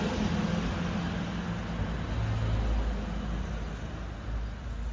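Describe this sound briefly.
A road vehicle passing by.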